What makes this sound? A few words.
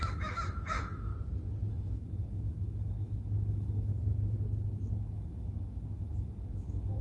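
bird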